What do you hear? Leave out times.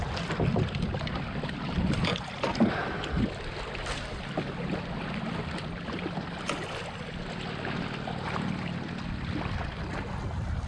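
Wind buffeting the microphone and water lapping around a fishing kayak, with a few sharp knocks or clicks.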